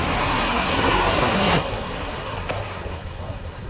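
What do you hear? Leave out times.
Ford Super Duty pickup's engine running at low revs as it reverses on snow, pulling on a recovery line hooked to its front end, with a steady low drone.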